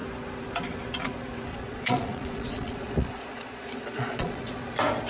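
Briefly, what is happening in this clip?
Steel parts being knocked and clinked with hand tools while a cut bearing race is worked off a combine's rotor sheave shaft. A few scattered sharp taps come first.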